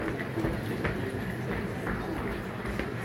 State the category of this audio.
Soundscapes > Indoors